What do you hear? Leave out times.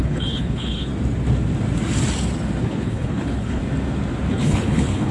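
Steady rumble of a moving vehicle on the road, with wind buffeting the microphone.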